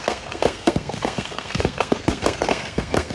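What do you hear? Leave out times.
Consumer fireworks and firecrackers popping and banging continuously, many overlapping reports of varying loudness from near and far, with a few short falling whistles among them.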